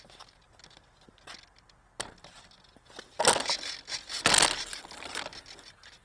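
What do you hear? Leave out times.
Irregular crackling and rustling close to the microphone, like handling or rubbing noise.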